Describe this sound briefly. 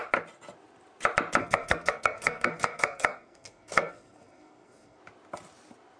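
Chef's knife chopping onions on a wooden cutting board.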